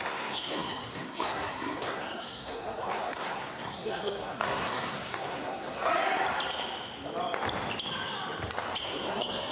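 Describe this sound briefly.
Badminton rally in a large, echoing hall: sharp racket strikes on the shuttlecock and footsteps on the wooden court, with background chatter from people nearby throughout.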